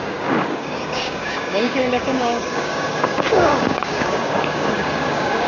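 Field sound from a cricket ground: steady background hiss with faint distant shouts from players, and a few sharp knocks, the loudest about three and a half seconds in.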